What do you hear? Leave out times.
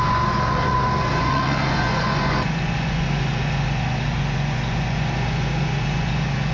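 Wood-Mizer board edger running steadily, its engine droning under the whine of the spinning saw blades as cedar boards are edged.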